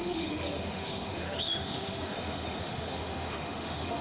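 Small birds chirping in short, quick notes that sweep down in pitch, scattered over a steady background of outdoor noise.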